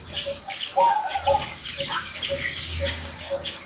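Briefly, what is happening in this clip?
Birds and insects in the trees.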